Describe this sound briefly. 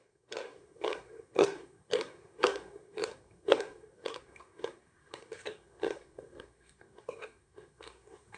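Close-miked biting and chewing of hard, dry edible chalk.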